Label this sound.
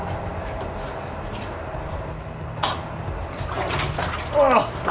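dog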